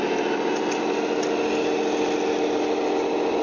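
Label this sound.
RC truck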